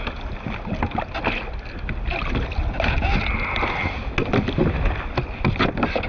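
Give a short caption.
Sharp knocks and taps on the kayak as a freshly landed snapper is handled and unhooked.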